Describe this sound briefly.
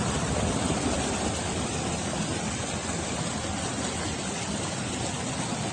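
Creek water flowing, a steady even rush.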